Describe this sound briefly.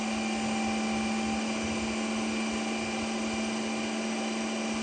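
Ninja Creami ice cream maker running its Ice Cream program, its motor driving the spinning blade down through a frozen pint: a loud, steady whir that holds one pitch throughout.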